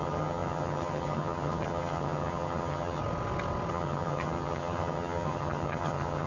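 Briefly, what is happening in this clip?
A steady machine hum with a few fixed tones runs throughout.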